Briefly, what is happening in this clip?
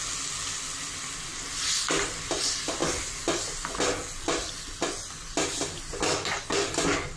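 Metal spoon stirring and scraping in a kadai as coconut paste, water and salt are mixed into the hot tempering for hibiscus pachadi.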